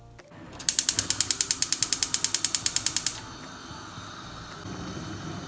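Gas hob's electric spark igniter clicking rapidly, about ten clicks a second, starting about half a second in and lasting a couple of seconds. The burner then catches and the gas flame burns with a steady low rush.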